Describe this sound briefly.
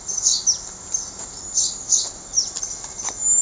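Small birds chirping.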